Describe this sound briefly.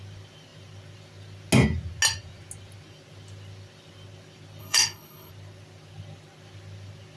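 A stainless steel pot is set down on a stone countertop with a run of knocks and clinks. Scattered separate knocks and clinks of the pot, its lid and a glass container being handled follow.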